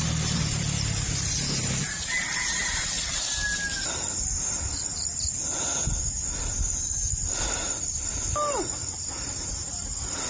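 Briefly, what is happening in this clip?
A rooster crowing over a steady high buzz of insects.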